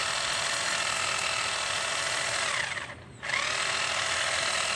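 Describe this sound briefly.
Corded electric detail sander with a triangular pad, part of a 5-in-1 combo power tool, switched on in four runs.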